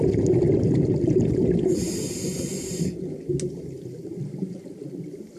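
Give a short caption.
A diver breathing underwater through a scuba regulator.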